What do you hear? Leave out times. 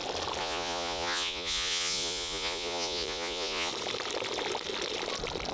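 Thick curry bubbling at the boil in a wide aluminium pot, a steady stream of small pops and blips.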